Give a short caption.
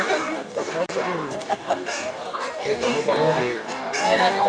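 Several people talking at once: overlapping chatter of a group standing close together.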